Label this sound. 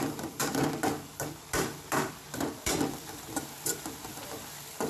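spoon stirring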